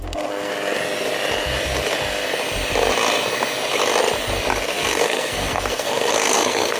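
Electric hand mixer running, its twin beaters whisking chocolate cake batter in a glass bowl. The motor starts just after the beginning and runs steadily, the sound swelling and fading about once a second as the beaters move through the batter.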